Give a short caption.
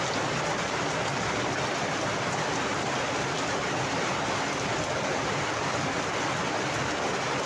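Heavy rain falling steadily on standing water and garden foliage, a dense even hiss with scattered drop ticks.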